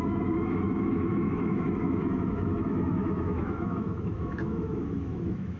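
Caterpillar bulldozer's diesel engine running steadily while the machine works, heard from inside the operator's cab; its pitch sags a little and it eases off slightly near the end.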